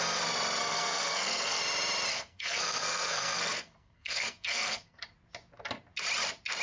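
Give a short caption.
Cordless electric impact wrench driving a motorcycle wheel's axle nut tight, its motor whining and hammering in repeated trigger pulls.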